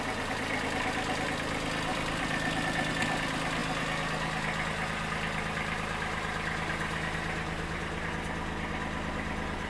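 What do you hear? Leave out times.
Kubota B2350 compact tractor's three-cylinder diesel engine idling steadily.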